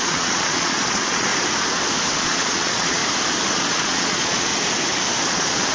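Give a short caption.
Floodwater rushing steadily over a submerged road: a constant, unbroken wash of fast-flowing water.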